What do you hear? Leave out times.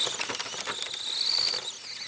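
Radio-controlled car's motor whining as it drives, the pitch rising and falling with the throttle.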